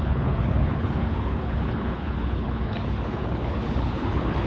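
Steady outdoor background noise, a low rushing haze with no speech, and a faint short tick about three seconds in.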